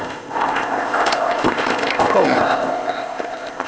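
Skateboard wheels rolling on concrete, with one loud, sharp clack of the board about one and a half seconds in and a few lighter knocks around it.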